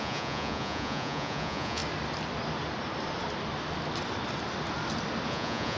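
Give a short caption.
Steady rushing outdoor background noise, with a few faint short clicks.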